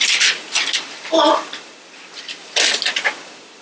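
Thin Bible pages and loose notepaper rustling as they are turned by hand at a pulpit, in several short bursts, with a brief murmur of voice about a third of the way in.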